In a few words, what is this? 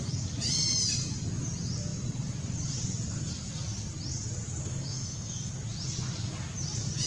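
monkey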